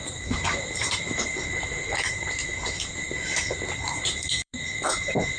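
People chewing and eating momos by hand, with scattered small clicks and taps, over a steady high-pitched whine that does not change. The sound drops out for an instant a little before four and a half seconds in.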